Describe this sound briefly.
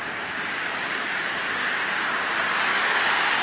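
Road traffic noise.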